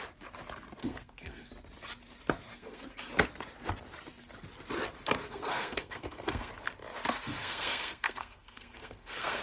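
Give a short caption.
Cardboard keyboard box being handled and opened: rubbing and scraping of cardboard as the inner box slides out of its sleeve, with crinkling packaging and scattered sharp knocks and taps.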